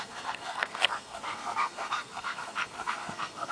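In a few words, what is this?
dog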